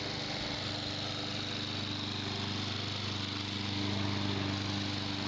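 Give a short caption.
Walk-behind gasoline rotary lawn mower running steadily while being pushed across grass.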